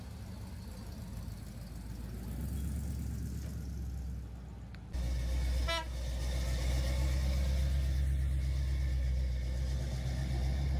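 Car engine running close by with a steady low exhaust note, stepping up louder about four and a half seconds in, and a short horn toot about five and a half seconds in.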